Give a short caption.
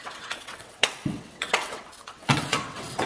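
Irregular clinks, knocks and clatter of metal hand tools and clamps being picked up, set down and moved about, with some rubbing and handling noise.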